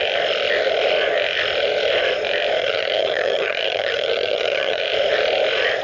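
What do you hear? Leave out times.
A dense chorus of many frogs calling together: a continuous croaking drone underneath, with a crowd of higher, quickly repeated calls overlapping on top.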